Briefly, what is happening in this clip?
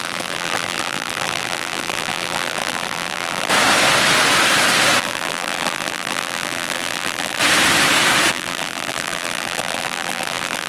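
Many battery-powered Plarail toy trains running at once on plastic track around spiral towers, their small motors whirring and wheels rattling together into a steady, even clatter.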